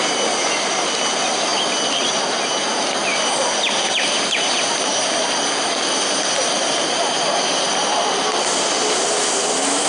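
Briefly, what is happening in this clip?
Outdoor ambience: a steady high-pitched insect drone over an even background hiss.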